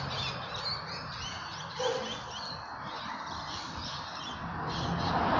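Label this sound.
bird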